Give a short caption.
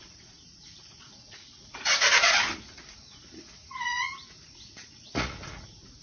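Steady high-pitched chorus of insects.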